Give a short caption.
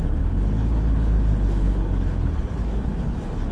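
Car engine and low road rumble heard from inside the cabin, the engine note rising and falling as the car accelerates and changes gear.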